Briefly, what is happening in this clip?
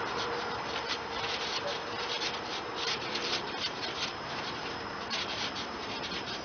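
A large dog's paws scuffing and scratching on a trampoline mat as it bounces around, in quick irregular scrapes.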